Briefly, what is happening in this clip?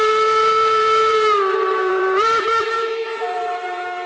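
Train whistle blowing a long, loud blast whose pitch creeps slightly up.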